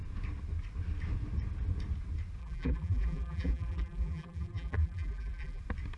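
Wind rumbling on the microphone during a descent down the tower face, with scattered light clicks and taps throughout and one louder knock about two and a half seconds in.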